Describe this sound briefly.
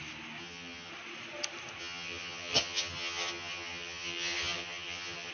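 Charcoal brazier with a raan roasting in a wire grill basket over the coals: a faint steady hiss with a few sharp clicks and ticks.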